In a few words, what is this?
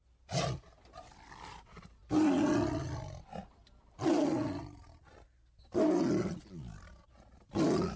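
lion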